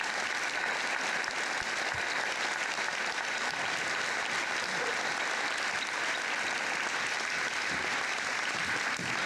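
Audience applause, a dense, steady clapping sustained without a break.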